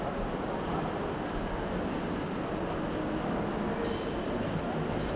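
Indoor shopping-mall ambience: a steady din of distant crowd chatter over a constant rumbling hum, echoing in a large enclosed hall.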